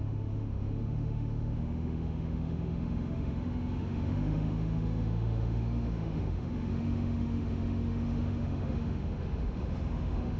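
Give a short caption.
Motor vehicle engine running on the move.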